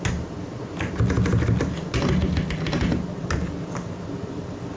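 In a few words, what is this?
keyboard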